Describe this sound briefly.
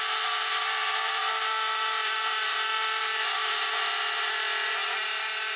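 Electric scroll saw cutting a wooden board. A few light clicks and a short scrape come first.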